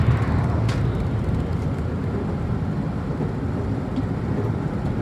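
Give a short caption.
Steady low engine and road rumble heard from inside a moving city bus, with a few sharp knocks from the bus body.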